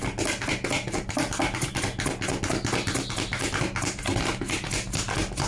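A tarot deck being shuffled by hand: a quick, even run of soft card-on-card clicks, several a second.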